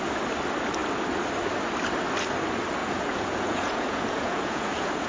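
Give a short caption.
Shallow stream flowing over stones: a steady rush of running water.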